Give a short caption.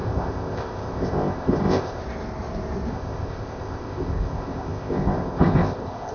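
Electric commuter train running between stations, heard from inside the passenger carriage: a steady rumble of wheels on rail.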